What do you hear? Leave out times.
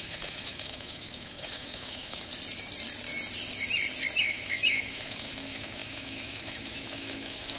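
Sliced onions frying with a sizzle in a clay pot over a wood fire, stirred with a wooden spatula.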